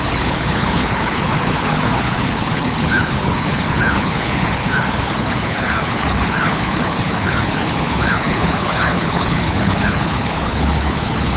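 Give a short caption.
Wild bird calling outdoors.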